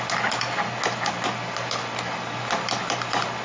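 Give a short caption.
Potting mix with perlite being poured and shaken from a plastic cup into a plastic seedling box: many quick, irregular ticks of grains and the cup against the plastic, with three short pours of trickling soil.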